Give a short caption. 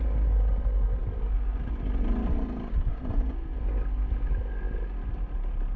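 Dirt bike engine revving up and down over and over as it is ridden along a rough trail, with scattered clattering knocks.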